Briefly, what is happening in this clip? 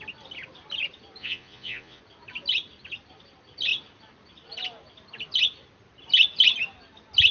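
Lovebirds calling with short, high chirps, one at a time.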